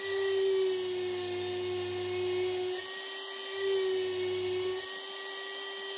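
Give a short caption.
Dremel rotary tool carving wood, running with a steady high whine. Its pitch dips briefly at times as the bit bears into the wood, and a lower rumble comes and goes underneath.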